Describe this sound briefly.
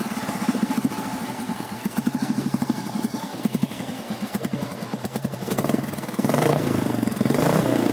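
Royal Enfield Bullet's single-cylinder four-stroke engine idling steadily after a kick start.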